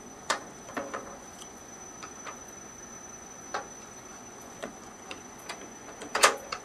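Irregular light clicks and knocks of hands working a PCIe USB expansion card and the metal slot covers in a desktop PC case's expansion slots, with the loudest clack a little before the end.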